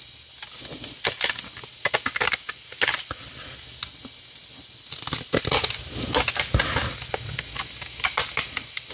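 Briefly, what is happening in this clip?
Hand tools working on 3D-printed plastic parts: scattered small clicks and snaps.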